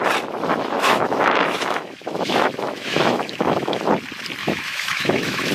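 A short bundle-twig hand broom swishing water across a flooded concrete floor in repeated strokes, with water splashing.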